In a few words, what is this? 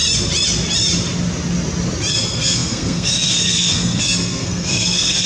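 animal call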